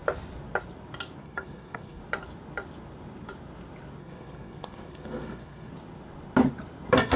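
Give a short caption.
Large noodle bowls clinking and knocking against each other while leftover jjajang sauce and meat are tipped from one bowl into another: a run of light taps.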